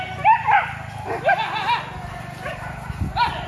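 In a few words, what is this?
dog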